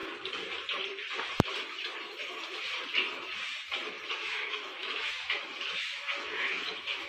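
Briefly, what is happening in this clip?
Milk squirting from a water buffalo's teats into a pail under hand milking: a quick, continuous run of splashing jets.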